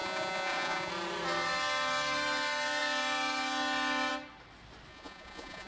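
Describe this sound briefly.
Truck air horns sounding long, held multi-tone chords.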